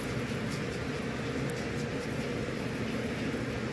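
Steady mechanical hum, even and unchanging throughout.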